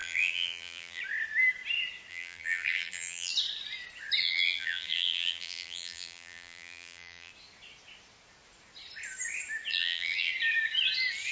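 Birds singing and chirping, many quick rising and falling notes overlapping, in two busy bouts with a quieter lull in the middle.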